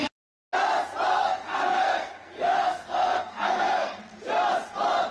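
A crowd of marchers chanting slogans in unison, in short rhythmic phrases with brief dips between them. A short gap of silence from an edit comes just before the chanting starts, about half a second in.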